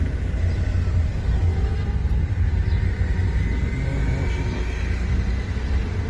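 Steady low rumble of a car's engine and tyres heard from inside its cabin while it drives.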